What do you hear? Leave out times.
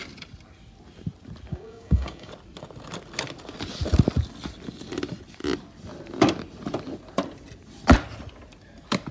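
Irregular rustling, taps and knocks of a handheld camera and toys being handled.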